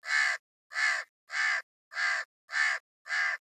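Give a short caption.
House crow cawing.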